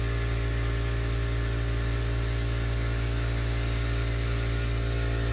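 Upright portable air compressor running steadily, with a loud low hum and a steady whir over it. This is its baseline noise inside its small shed, before the walls are insulated.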